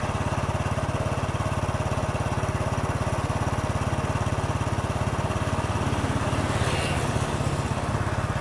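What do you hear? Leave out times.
A vehicle engine running steadily at an even pitch.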